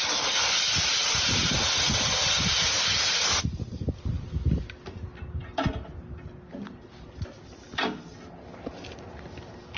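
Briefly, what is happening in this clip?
Compressed-air blow gun blasting air over rusty diamond-plate steel to clear wire-wheel dust before rust converter goes on.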